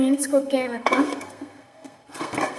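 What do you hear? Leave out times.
A pan lid clatters and clinks as it is handled and set onto a nonstick pan.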